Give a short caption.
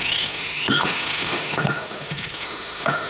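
A knife cuts a peeled potato by hand into thin slices that drop into an enamel bowl.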